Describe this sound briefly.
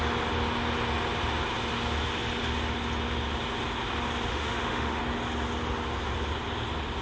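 Large farm tractor engine running steadily under load, pulling a field cultivator; it slowly grows fainter as the tractor moves off.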